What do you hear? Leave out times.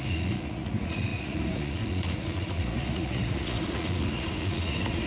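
Passenger train running along the track, heard from inside the carriage: a steady rumble of wheels and carriage.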